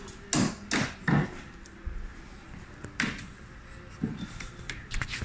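Clunks, clicks and rubbing of a Ryobi 40V cordless push mower's folding handle being worked by hand, with a few louder knocks in the first second and a half, another about three seconds in, and a run of small clicks near the end.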